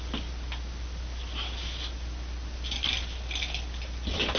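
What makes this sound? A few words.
paintbrushes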